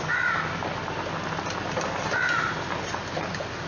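A crow cawing twice, about two seconds apart, over the steady bubbling of a pot at a rolling boil, with a few light clicks of a steel slotted spoon against the pot.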